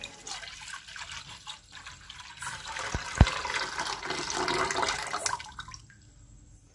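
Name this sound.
pouring milk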